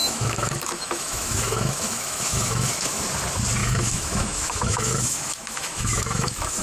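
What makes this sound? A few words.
lion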